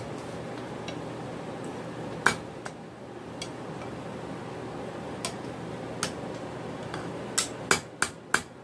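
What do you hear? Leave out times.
Hand hammer striking hot 5/16-inch round steel bar on an anvil, bending it into a hook, each blow ringing.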